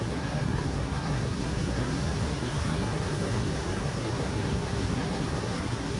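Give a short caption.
Tsunami surge water rushing and churning across flooded land, a steady loud rush of water noise.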